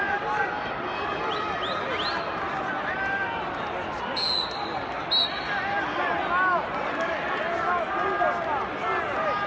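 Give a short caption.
Steady crowd din of many voices talking at once in a large arena hall during wrestling matches.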